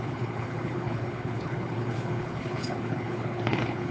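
Steady low hum of workshop background noise, with a few light clicks and a short scraping rattle near the end as metal and plastic fuser-unit parts are handled on a wooden bench.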